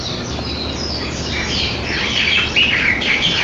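Small birds chirping: many quick, high, falling chirps, sparse at first and growing busier about halfway through.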